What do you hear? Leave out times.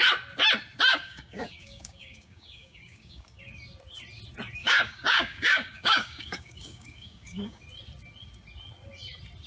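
A puppy barking: three sharp barks in quick succession.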